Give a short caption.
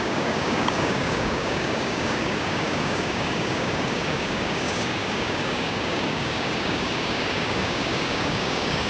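Ocean surf on a beach: a steady, even wash of noise with no breaks or swells.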